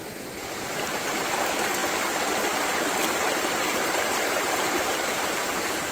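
Stream water rushing and splashing over rocks, swelling up about half a second in and falling back to a quieter hiss near the end.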